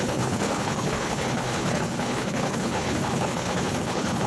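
Top Fuel dragster's supercharged nitromethane-burning V8 idling loud and steady.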